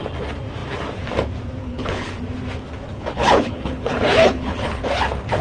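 A fabric backpack being handled and its zip worked: a string of short rasping swishes of cloth and zipper, the two loudest about three and four seconds in.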